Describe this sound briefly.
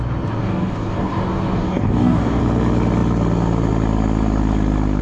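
Semi truck's diesel engine running as it drives, heard from inside the cab.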